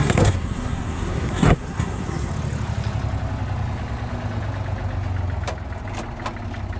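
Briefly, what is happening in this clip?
Ursus C-360 3P tractor's Perkins diesel engine running steadily, heard from inside the cab with loose cab rattles.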